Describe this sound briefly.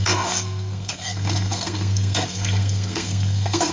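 Battered okra strips deep-frying in hot oil in an iron kadai, sizzling steadily, with sharp scrapes and clinks now and then as a perforated steel spatula turns them against the pan. A low hum pulses regularly underneath.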